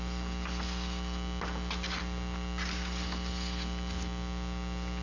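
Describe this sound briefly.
Steady electrical mains hum in the sound system.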